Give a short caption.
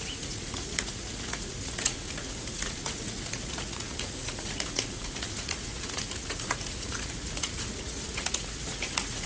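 Snow sounds: a steady fine crackle with many small, irregular ticks and pops scattered through it, with no regular rhythm.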